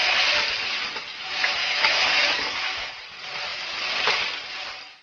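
Sliced red onion and bell pepper sizzling in oil in a nonstick frying pan as they are stirred with a spatula. The sizzle swells and fades about three times, with a few light ticks.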